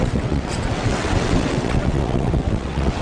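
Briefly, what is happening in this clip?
Wind buffeting the microphone on the deck of a sailing yacht under way, with sea water rushing along the hull: a steady, rough rush with a heavy low rumble.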